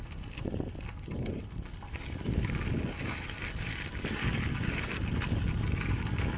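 Bicycle rolling along a dirt and gravel path: tyre noise on the loose surface over a low wind rumble on the microphone, getting louder about two and a half seconds in.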